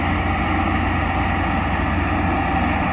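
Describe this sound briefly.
A bulldozer's heavy diesel engine running steadily under load, with a deep rumble throughout.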